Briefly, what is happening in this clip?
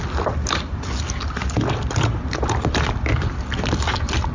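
Hands pressing and kneading a crunchy thin-skinned slime: a dense run of crisp crackles and sticky pops.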